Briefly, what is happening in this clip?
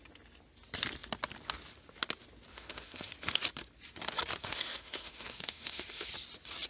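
Paper and small objects being rustled and handled, with irregular crinkling and clicks over a low steady hum, as of someone searching for a vehicle's registration.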